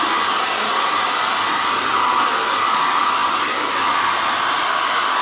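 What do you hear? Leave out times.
Handheld hair dryer blowing steadily, drying a wet cat's fur.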